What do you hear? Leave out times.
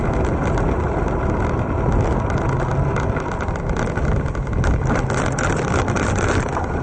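Riding noise from an electric bike on rough city pavement: a steady rumble of tyres, road vibration and wind, heard through a bike-mounted camera.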